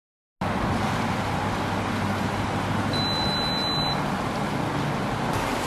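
Pet hair dryer box's fan blowing steadily with a low hum, starting about half a second in after a moment of silence.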